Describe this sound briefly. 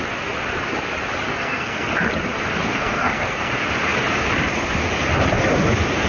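River rapids rushing around a whitewater raft.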